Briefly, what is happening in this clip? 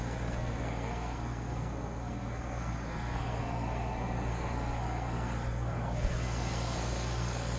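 Vermeer mini skid steer's engine running steadily, a constant low hum, while the machine holds a pull line under light tension.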